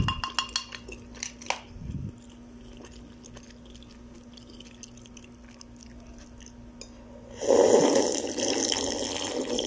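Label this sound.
slurping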